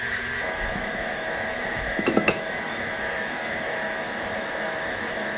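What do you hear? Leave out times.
KitchenAid Heavy Duty stand mixer driving its meat-grinder attachment, a steady, loud, high-pitched motor whine as it grinds chunks of venison and pork.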